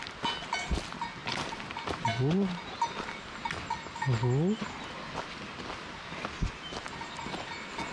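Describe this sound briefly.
Bells on grazing cattle clinking in short repeated rings.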